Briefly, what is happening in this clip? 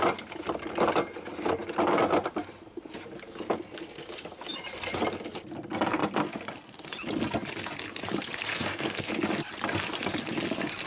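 Hand-cranked grape crusher at work: its gears and fluted rollers rattle and click as bunches of black grapes tumble into the metal hopper and are crushed.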